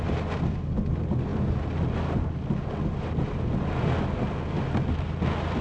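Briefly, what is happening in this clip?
Heavy rain and tornado winds buffeting a stopped car, heard from inside the cabin, over the steady low hum of the car's idling engine.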